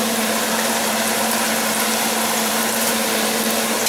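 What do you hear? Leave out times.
Breaded shrimp frying in a pan of hot oil: a steady sizzle with a few small pops, over a constant hum.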